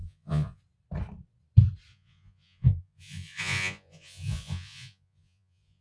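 Handling noises: a string of soft thumps and taps, then a couple of seconds of scraping and rustling as a white plate is set down and moved on a foam mat. Near the end, a single light click on the plate with a brief ring.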